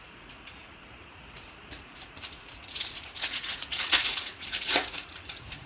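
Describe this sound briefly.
A foil trading-card pack wrapper being torn open and crinkled by hand.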